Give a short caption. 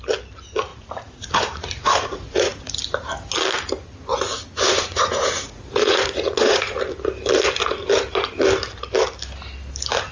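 Close-miked crunching and chewing of crisp tortilla corn chips dipped in cheese sauce: runs of sharp crackling crunches.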